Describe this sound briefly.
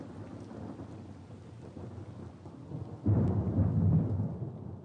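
A steady low rumbling hiss.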